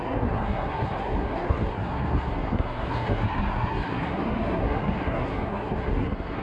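Passenger train running fast, heard from an open carriage doorway: a loud, steady rush of wheels on the rails mixed with wind buffeting the microphone.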